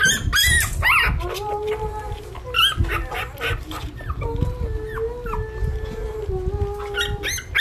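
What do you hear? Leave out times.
A litter of newborn puppies crying and whining almost without pause, thin wavering cries that rise and fall and overlap, a few louder ones standing out, with scattered small clicks and rustles; the crying of hungry newborns.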